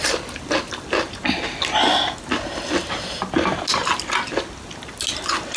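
People eating at close range: chewing and mouth smacks over spicy instant noodles, with scattered short sharp clicks of a fork against a plate and dishes.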